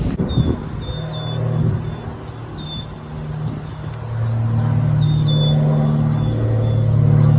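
A low engine drone with a few steady pitches, growing louder from about halfway and easing off at the end, with short bird chirps repeating over it.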